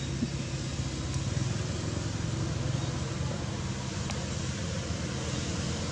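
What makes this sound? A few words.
rumble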